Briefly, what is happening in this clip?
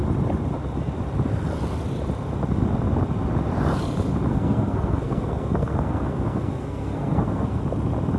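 Wind buffeting the microphone over the running of a motorcycle on the move, a steady low rumble that gusts.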